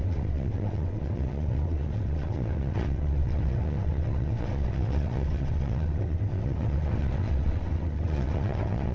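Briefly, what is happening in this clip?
Blackpool Balloon double-deck tram 715 running along the track, heard from inside the car: a steady low rumble of the traction motors and wheels on the rails, with occasional faint rail clicks.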